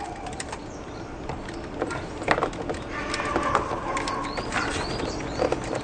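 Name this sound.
air filter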